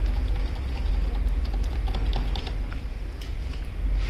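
A few scattered taps on a computer keyboard, the F10 boot-menu key being pressed during startup to call up the boot menu, over a low steady rumble.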